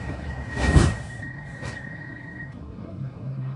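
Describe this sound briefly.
Stockholm metro car's sliding doors closing at a station.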